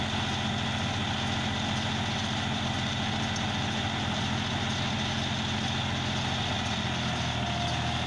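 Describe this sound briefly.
New Holland tractor's diesel engine running steadily, together with the tractor-driven Gomadhi mini round baler it tows through loose straw.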